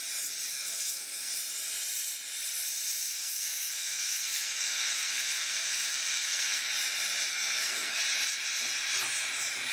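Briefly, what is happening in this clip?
MAP gas and oxygen torch flame giving a steady high hiss as it heats a crucible of scrap sterling silver to melting.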